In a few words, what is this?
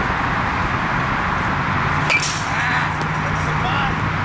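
baseball bat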